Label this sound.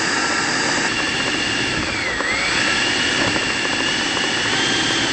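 ducted fan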